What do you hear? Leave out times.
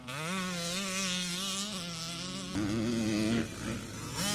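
2003 Suzuki RM125's single-cylinder two-stroke engine being ridden hard, its buzzing note climbing and dropping over and over as the rider opens and closes the throttle.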